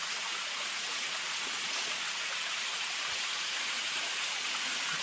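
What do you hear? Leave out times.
Steady rush of water from a thin waterfall falling down a rock face.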